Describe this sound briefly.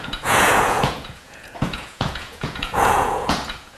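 A man breathing hard under exertion during a seated weighted knee-raise exercise.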